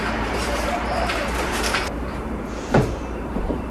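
Horizontal window blinds being raised by hand, the slats rattling and rustling several times over the first two seconds, then a single thump about three seconds in.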